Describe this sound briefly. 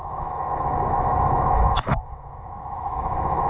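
Underwater sound picked up through a camera housing: a steady mechanical hum with surges of low rumble. Several abrupt cuts break it.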